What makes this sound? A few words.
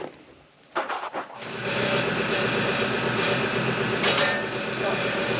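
engine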